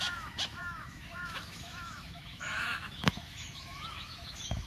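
Birds at a tree nesting colony calling: a quick run of short down-slurred calls, then a harsh call and scattered higher chirps. Two sharp clicks cut through, one just past the middle and a louder one at the end.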